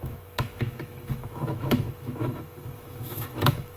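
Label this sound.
CD case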